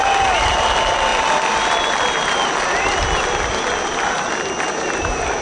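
A crowd applauding, with scattered shouts over it. The applause swells just after a speech line ends and fades slightly toward the end.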